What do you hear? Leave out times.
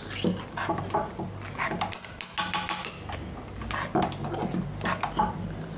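Hand-cranked metal meat grinder forcing strawberry cream cake through its auger and cutting plate: irregular clicks, knocks and scraping of metal parts working through the soft cake. A faint steady low hum runs underneath.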